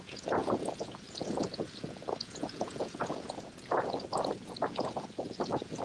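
Wind buffeting the microphone of a camera on a moving bicycle, in irregular gusts.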